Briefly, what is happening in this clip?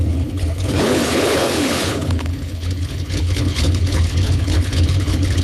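1993 LT1 5.7 L small-block V8 with a Comp Xtreme Energy 276/281 cam, idling through open headers.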